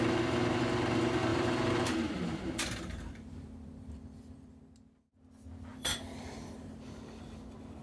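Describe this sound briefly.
Benchtop drill press motor running steadily.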